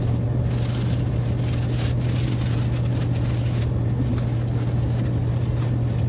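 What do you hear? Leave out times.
A steady low hum, unchanging throughout, with faint scratchy sounds now and then.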